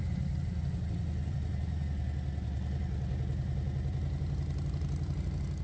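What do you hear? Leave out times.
Harley-Davidson motorcycle's V-twin engine running steadily while the bike is ridden, heard from on the bike.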